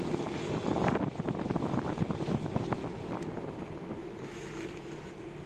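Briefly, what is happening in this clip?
Bicycle riding over asphalt: tyres rolling, a continuous stream of rapid small rattles and clicks from the bike, and wind on the bike-mounted microphone.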